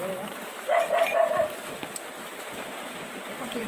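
Short stretches of voices in conversation over a steady background hiss.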